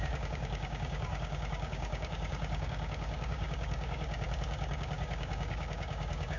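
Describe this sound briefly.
Diesel farm tractor engine running steadily under heavy load as it pulls the weight sled in a low gear, a loud, even drone without much change in pitch.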